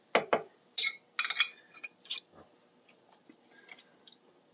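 Metal fork clinking against a glass jar of pickled jalapeño slices as slices are fished out, a handful of light clinks and taps in the first half, then near quiet.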